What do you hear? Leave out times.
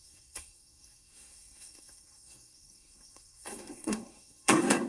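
Insects chirring steadily and high, with scattered knocks and thumps.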